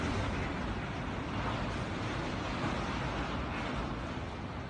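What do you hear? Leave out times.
Loud, continuous rumbling and grinding as a passenger ferry's bow crushes into a steel container gantry crane on the quay, mixed with storm wind buffeting the microphone.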